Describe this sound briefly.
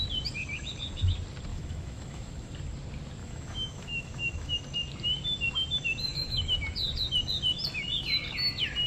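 Jongkangan (ashy tailorbird) singing in three long bouts of rapid, high chirps and trills separated by short pauses.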